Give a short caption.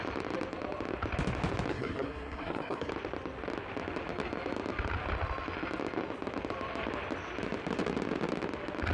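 Starmine fireworks barrage.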